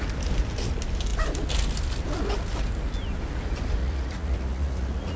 Foghorn ... Seahouses harbour ... air powered device ... attached to the only hexagonal light house in the country ... allegedly ..? pub quizzers please note ... open lavalier mics clipped to base ball cap ...
Seahouses, UK, 26 September 2017